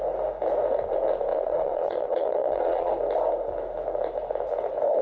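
Handheld fetal Doppler's speaker playing an unborn baby's heartbeat: a fast, steady pulsing whoosh over static hiss, about twice as fast as an adult heartbeat.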